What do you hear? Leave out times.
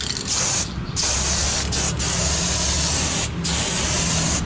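Aerosol spray paint can hissing as silver paint is sprayed onto a wall, in long passes broken by short pauses, with a steady low rumble underneath.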